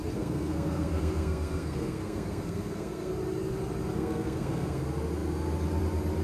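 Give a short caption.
Cummins ISL-G 8.9-litre six-cylinder natural-gas engine and Allison six-speed automatic transmission of a 2016 Nova Bus LFS city bus, heard from inside the bus while it is under way. The engine drone rises and falls in pitch as the bus pulls and shifts.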